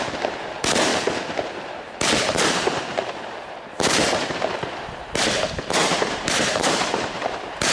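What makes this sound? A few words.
firework battery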